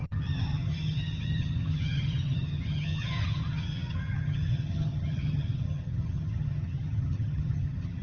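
Monkeys calling in a run of short, high, arching squeaks and chirps that stop a little past halfway. Under them runs a steady low rumble, and the sound cuts out for an instant just after the start.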